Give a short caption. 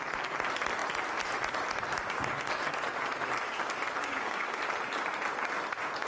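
Steady applause from a large audience, many hands clapping.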